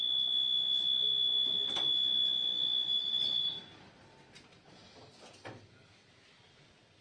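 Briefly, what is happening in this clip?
Tatra T6A5 tram's door-closing warning tone.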